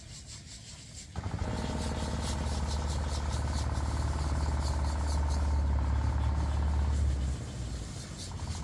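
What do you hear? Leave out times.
Fast, repeated scratchy strokes of hands scrubbing the old paint off a concrete elephant statue, running throughout.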